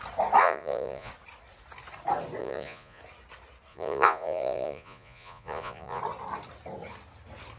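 American bully dogs barking and growling as they play-fight, in short bursts every second or two.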